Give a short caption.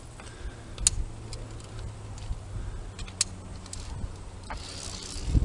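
A few sharp clicks from via ferrata climbing gear, carabiners knocking on the steel safety cable, over rustling from the body-worn camera.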